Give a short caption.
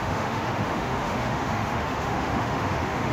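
Wind buffeting the microphone: a steady rushing noise with a fluttering low rumble.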